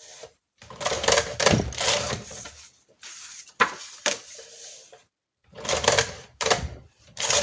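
Cinch binding machine punching holes in a sheet of paper: the handle is worked with several mechanical clacks from the punch mechanism. Paper rustles and slides as a punched sheet comes out and a new one is fed in.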